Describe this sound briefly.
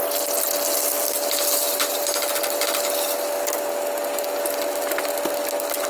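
Zucchini and egg sizzling in a wok while a spatula scrapes and knocks against the pan in a stir-fry, with a steady hum underneath. The sizzle comes and goes in stretches.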